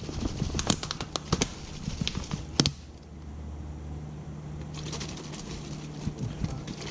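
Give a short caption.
Small hard objects being handled at close range.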